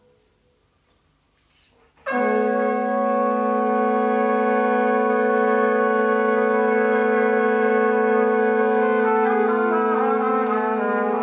private concert, nov 23, 2007 - Köln, private concert, nov 23, 2007
excerpt from a private concert. playing: dirk raulf, sax - thomas heberer, tp - matthias muche, trb
Cologne, Germany, 29 May 2008